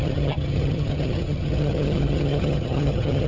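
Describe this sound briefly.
Twin engines and propellers of a Piper PA-34 Seneca II running at low power, heard in the cockpit as the aircraft rolls out after landing: a steady low drone.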